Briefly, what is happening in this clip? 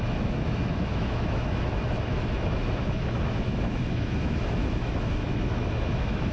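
Motorcycle running steadily at cruising speed, a constant low engine drone under heavy wind rush on the helmet or bike-mounted microphone.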